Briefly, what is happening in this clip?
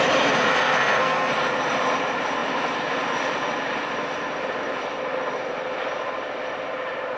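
InterCity 125 High Speed Train with its class 43 diesel power cars passing at speed.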